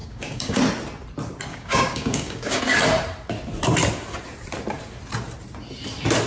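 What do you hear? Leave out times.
Cardboard packaging being handled: the cardboard box of a Cricut Maker cutting machine being slid and lifted out of its printed outer carton. A series of cardboard scrapes and knocks.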